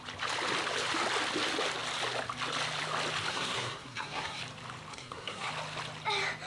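Splashing water as a child dives forward and swims underwater in a swimming pool. The splashing is loud for about three seconds, then dies down.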